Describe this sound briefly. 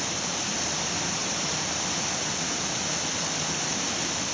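Creek water rushing over rock ledges and small cascades, a steady, unbroken rush.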